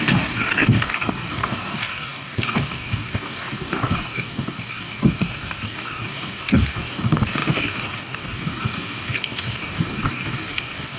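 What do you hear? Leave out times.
Kayak paddle strokes in floodwater.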